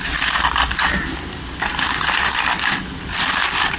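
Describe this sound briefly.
Paper rustling and crinkling in irregular bursts as it is folded and handled by hand.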